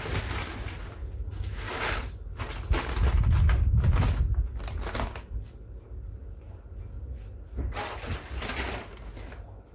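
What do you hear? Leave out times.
Dry crackling and rustling of brittle dried thin Chinese noodle nests and their plastic packet being handled, in several irregular bursts.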